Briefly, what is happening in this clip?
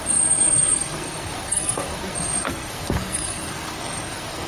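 A 4x4 wading through a shallow river: a steady rush of water and vehicle noise.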